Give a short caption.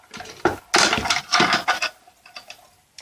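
Clicks and knocks of hands working at the plastic insides of a Pelco PTZ dome camera while it is being taken apart.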